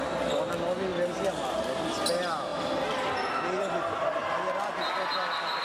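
A handball bouncing on a sports hall's wooden court during play, under overlapping shouts and calls from players and spectators.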